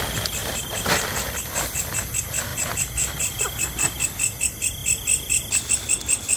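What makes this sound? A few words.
cricket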